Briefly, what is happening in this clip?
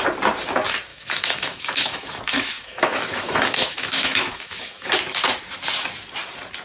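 A large sheet of paper, taped together from nine sheets, rustling and crackling as it is folded into a paper airplane and its creases are pressed flat by hand. It comes as an irregular run of rustles and sharper crinkles.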